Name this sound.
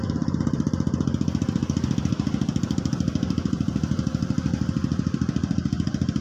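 truck engine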